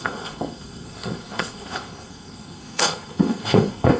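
Arms and sleeves brushing and light hand contacts during Wing Chun chi sao sticking-hands practice. About three seconds in comes a single sharp smack, then a few quick thuds as one partner steps in with a palm strike.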